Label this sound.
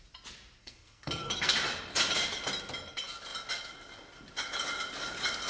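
glass bottles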